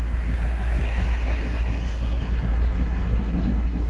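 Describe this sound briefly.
Diesel locomotive running as it slowly approaches, over steady low traffic and industrial noise.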